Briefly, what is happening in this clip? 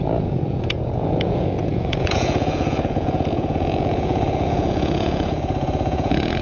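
Motorcycle engine running steadily as the bike is ridden, with a few sharp knocks heard over it.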